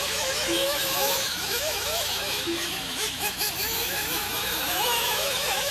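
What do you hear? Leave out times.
Several nitro RC buggy engines, small glow-fuel two-strokes, buzzing at high revs, each rising and falling in pitch as the cars race around the track.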